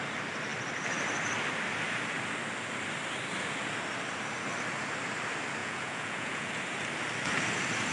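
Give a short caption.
Mountain stream rushing over rocks, a steady rush of water.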